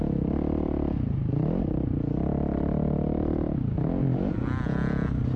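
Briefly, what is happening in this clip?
Dirt bike engine heard close up from the bike being ridden around a motocross track, revving up and dropping again and again as it accelerates out of turns and backs off.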